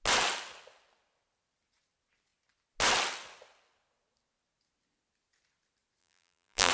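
Three pistol shots, slowly spaced about three to four seconds apart, each loud crack trailing off over about a second.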